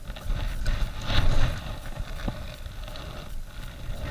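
Water sloshing against a kayak hull and wind on the microphone, with a louder rush about a second in and a faint click a little later.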